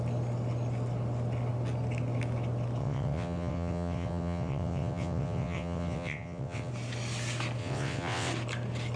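A person chewing a sauced chicken wing, with small wet mouth clicks and smacks over a steady low hum. In the last three seconds there is louder rustling and smacking.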